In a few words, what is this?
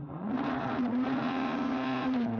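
rally car engine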